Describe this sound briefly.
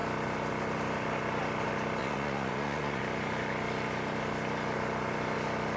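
A motor running steadily, its drone holding one even pitch without rising or falling.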